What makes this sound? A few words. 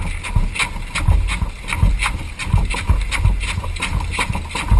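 footsteps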